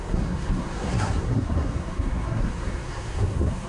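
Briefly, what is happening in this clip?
Motorcycle engine running under the rider, mixed with wind rumble on the microphone, easing off steadily as the bike slows down.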